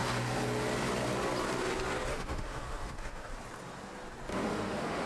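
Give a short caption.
City street traffic noise from cars on the road.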